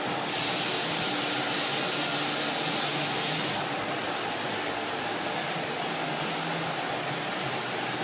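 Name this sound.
spray gun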